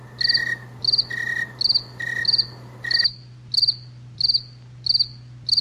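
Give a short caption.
Crickets chirping.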